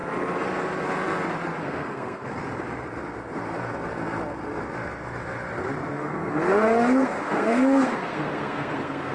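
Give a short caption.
Snowmobile engine running steadily while under way, heard from on board the sled.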